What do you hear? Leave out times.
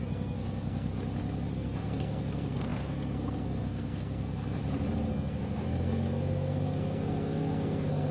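A 4x4 jeepney's engine running under load over a rough, muddy dirt road, its pitch stepping up and down as it speeds up and slows.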